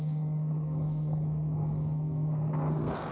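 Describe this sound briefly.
Motorboat engine running steadily at speed, a constant low drone, with water rushing past the hull and a few gusts of wind on the microphone.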